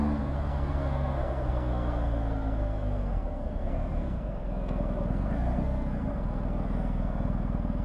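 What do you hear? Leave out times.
BMW R 1250 GS Adventure Rally's boxer-twin engine under way.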